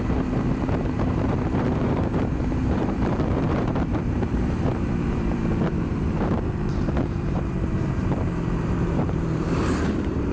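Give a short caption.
Vehicle engine running at a steady cruising speed, its hum drifting slightly in pitch, with wind rushing over the microphone while travelling along the road.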